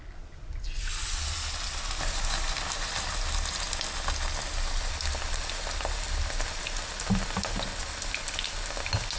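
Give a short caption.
Battered zucchini slices frying in hot oil and clarified butter in a nonstick pan.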